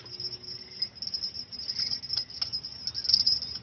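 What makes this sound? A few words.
insect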